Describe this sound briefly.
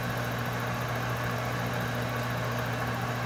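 Atlas metal lathe running a fly cutter through a light milling cut on a block held in a milling attachment: a steady machine hum from the motor, belt drive and Babbitt-bearing spindle.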